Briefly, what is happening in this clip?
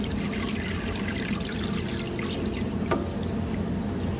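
Garden hose spray nozzle running water into a stainless steel bowl sitting in shallow pool water.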